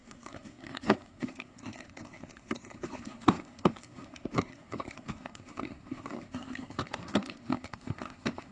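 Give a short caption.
Dog licking and lapping thick viili out of a plastic tub: an irregular run of wet smacks and clicks of the tongue against the plastic.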